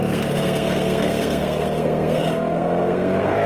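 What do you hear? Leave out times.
Yamaha MT-07's parallel-twin engine running through an aftermarket tuned exhaust, heard on board while riding: the engine note falls and climbs again with throttle and gear changes through the bends. Wind rush on the microphone runs underneath.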